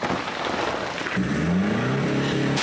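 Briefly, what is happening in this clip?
Four-wheel-drive engines revving as the vehicles push through deep muddy water, over a heavy wash of splashing spray.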